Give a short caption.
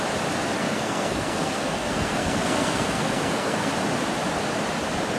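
Caribbean Sea waves breaking on a rocky shore: a steady, even wash of surf.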